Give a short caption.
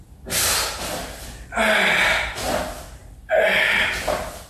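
A man breathing hard and rhythmically while swinging a kettlebell.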